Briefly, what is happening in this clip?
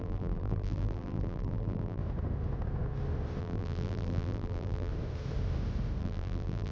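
A fishing boat running at speed behind its 225 outboard.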